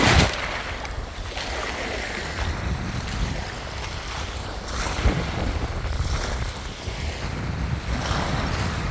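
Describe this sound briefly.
Wind buffeting the phone's microphone as a steady low rumble, with small sea waves washing at the shore.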